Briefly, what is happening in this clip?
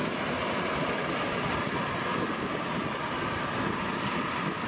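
FMWORLD Bimo X rice combine harvester running under load: engine and threshing machinery droning steadily.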